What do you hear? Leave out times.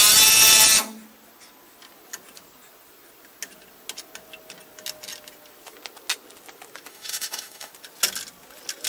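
Cordless drill driving screws into a wooden framing board.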